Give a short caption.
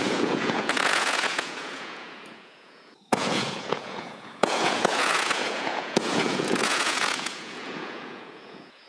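Aerial canister firework shells (7-inch triple-break shells) bursting in the sky.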